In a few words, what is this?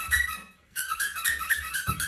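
squeaky toy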